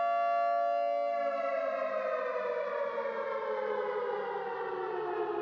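Outdoor warning siren wailing to signal the curfew: the tone holds steady at first, then falls slowly in pitch for about four seconds and begins to rise again at the very end.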